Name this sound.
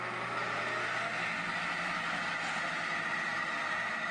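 sawmill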